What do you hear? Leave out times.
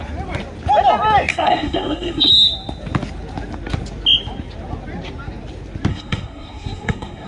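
A basketball bouncing on an outdoor asphalt court during a game, with repeated sharp knocks of the ball and feet, and a few short high squeaks of sneakers.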